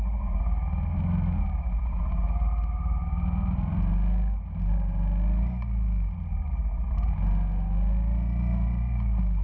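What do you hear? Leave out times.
Honda Shadow cruiser's V-twin engine running in a steady low rumble under way in traffic. Over it, the engines of surrounding motor scooters rise and fall in pitch as they speed up and slow down.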